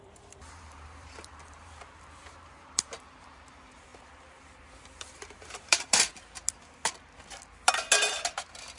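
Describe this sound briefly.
Metal mess tins and a small folding stove being unpacked from a pouch and set on a metal mesh table.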